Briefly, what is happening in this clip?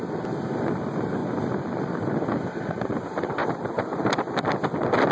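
Wind buffeting the microphone on a small motorboat under way.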